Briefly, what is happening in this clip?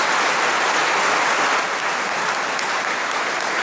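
Audience applauding.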